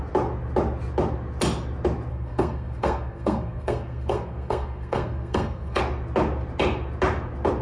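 A hammer tapping the motorcycle's rear axle through the wheel hub and spacers, a steady run of sharp strikes about two to three times a second.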